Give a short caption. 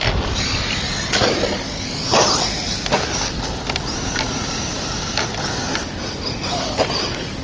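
Team Associated T4 RC stadium truck with a brushless electric motor driving on a dirt track.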